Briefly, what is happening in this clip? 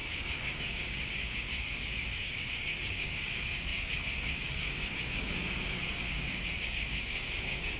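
Chorus of insects (crickets or cicadas) chirring: a steady, high-pitched, rapidly pulsing drone.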